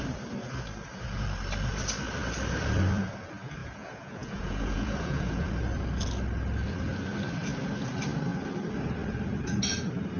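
Steady low rumbling background noise with a few short clicks scattered through it; the rumble dips briefly about three and a half seconds in.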